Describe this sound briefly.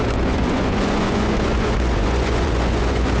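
Legends race car's motorcycle engine running hard under racing load, heard from inside the cockpit. It is loud throughout, its pitch rising and falling again and again as the car accelerates and lifts through the laps.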